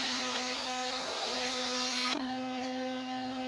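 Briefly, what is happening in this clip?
An electric power tool's motor running steadily: a steady hum over a hiss, dipping slightly in pitch a couple of times.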